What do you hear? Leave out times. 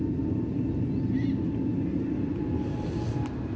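Steady low engine rumble.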